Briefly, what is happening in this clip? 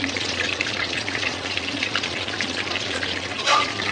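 Breaded cutlet deep-frying in a pan of hot oil.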